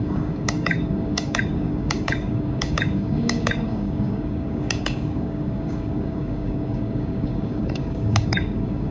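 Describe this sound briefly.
Plastic buttons on a children's instant-print camera clicking as they are pressed, a couple of dozen short clicks at irregular intervals, some in quick runs, over a steady low hum.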